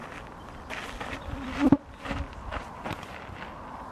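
A flying insect buzzing close past the microphone: a hum that swells to a sharp peak about two seconds in, then fades.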